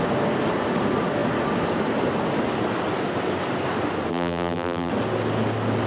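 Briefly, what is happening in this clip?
Fast-flowing water of a wild-river water slide rushing and churning down the channel, heard close to the water's surface as a loud, steady rush.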